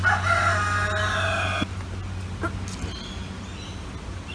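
A newborn goat kid bleating once: a high, drawn-out call lasting about a second and a half. It is followed near the end by a few short sounds.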